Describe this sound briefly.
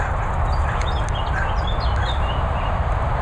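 Steady wind rumble on the microphone, with scattered short, high bird chirps.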